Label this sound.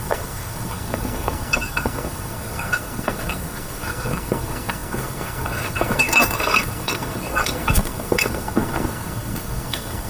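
handling noise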